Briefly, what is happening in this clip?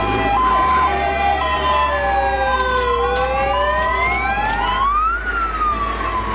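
Several fire-engine sirens sounding together.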